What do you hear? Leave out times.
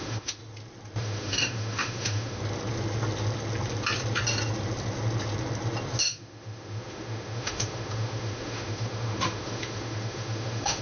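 Saucepan of konnyaku simmering in seasoned liquid on a gas burner: a steady bubbling hiss with scattered sharp pops and ticks, breaking off briefly a few times.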